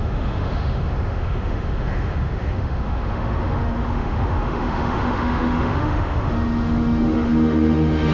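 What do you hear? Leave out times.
Car driving on a road: steady road and wind noise throughout.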